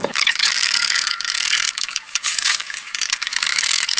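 Sped-up handling noise from a Newtonian reflector telescope tube being fitted into its tube rings: quick irregular clicks and knocks of metal clamps and fittings over rubbing and rustling. It sounds thin, with no low end.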